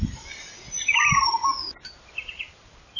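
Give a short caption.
Zebra dove (perkutut) cooing.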